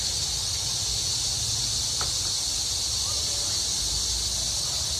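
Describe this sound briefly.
Steady high-pitched outdoor insect chorus.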